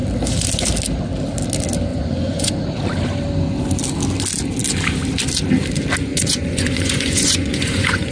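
Wet nylon cast net being handled and gathered in shallow water: irregular sharp splashes, drips and squelching crackles several times a second, over a low steady background rumble.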